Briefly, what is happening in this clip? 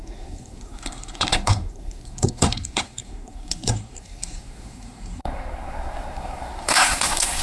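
A car tyre rolling onto stress balls and crushing them, giving a series of sharp pops and cracks.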